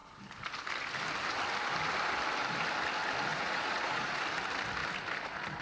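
Crowd applauding, building up over the first second and then holding steady.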